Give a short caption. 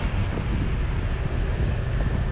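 Wind buffeting the microphone of an action camera moving through street traffic, over a steady rumble of road and vehicle noise.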